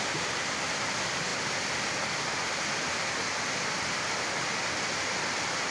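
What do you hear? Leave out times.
Small mountain waterfall pouring down a narrow rock chute.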